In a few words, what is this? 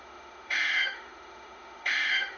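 weather radio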